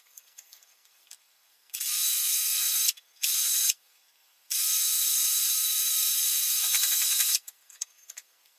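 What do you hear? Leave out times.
Electric drill boring holes through a thin wooden plate.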